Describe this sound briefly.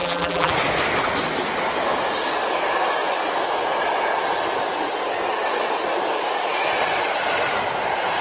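Passenger train hauled by an EP07 electric locomotive passing close by: coach wheels clattering over rail joints over a steady rumble and rushing noise.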